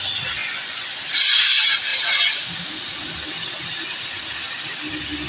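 R134a refrigerant escaping from a refrigerator tube broken open with pliers, a steady high hiss. A louder, rougher burst of noise comes about a second in and lasts about a second.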